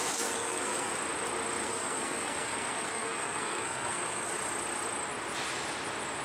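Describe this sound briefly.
Crickets trilling in one steady high tone, over a constant outdoor hiss.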